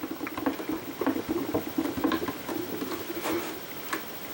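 Soft, irregular taps and rubbing of hands pressing a Stamparatus stamp positioner's clear plate down onto cardstock to stamp an image, with a sharper knock near the end.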